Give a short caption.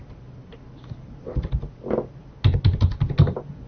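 Typing on a computer keyboard: quick runs of keystroke clicks.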